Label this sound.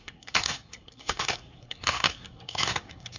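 pepper grinder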